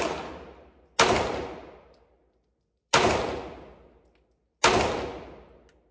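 Four shots from an FN FNS-9C compact 9mm pistol, fired at an uneven pace one to two seconds apart, with a fifth shot right at the end. Each report rings out in a long echoing decay off the walls of the indoor range.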